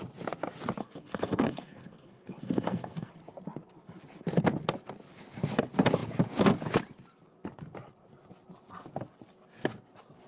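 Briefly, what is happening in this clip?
Great Dane puppy scuffling right against the microphone.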